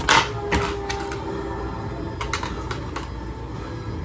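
A sharp clink as a glass dish lid is lifted off, with a faint ring after it, followed by a few light clicks and taps of a fork and plastic food containers.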